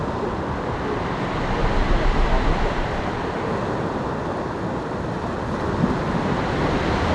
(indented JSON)
{
  "title": "Funchal, hotel district, pier - crevice in the pier floor",
  "date": "2015-05-09 12:39:00",
  "description": "recording of the insides of a hollow, concrete pier. microphones very close to a small opening in deteriorated concrete. the pulsing swish sound is made by air being pushed by the big waves through the small crack. muffled conversations.",
  "latitude": "32.64",
  "longitude": "-16.94",
  "altitude": "7",
  "timezone": "Atlantic/Madeira"
}